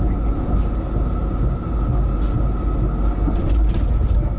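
Electric tram running along street track, heard from inside the cab: a steady rumble of wheels on rails with a constant whine above it.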